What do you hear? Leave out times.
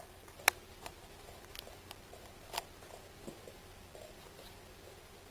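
A Boxer dog chewing a raw fish: scattered clicks of teeth.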